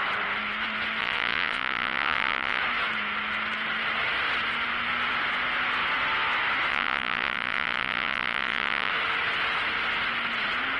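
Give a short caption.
VW Golf Mk1 race car's four-cylinder engine running hard, heard from inside the cabin under loud wind and road noise.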